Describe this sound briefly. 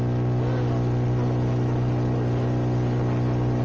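Speedboat engine running at full speed, a loud, steady drone with the rush of water along the hull.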